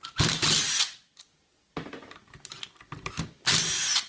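Porter-Cable cordless impact driver with a 10 mm socket hammering briefly twice, undoing the cover bolts on a BMW double VANOS unit: one short burst about half a second in and another near the end, with light clicks of tool and parts between.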